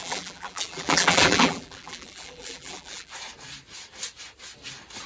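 Soapy bath sponge scrubbing skin on the legs: scratchy rubbing strokes, with a louder burst of rubbing about a second in and softer strokes after.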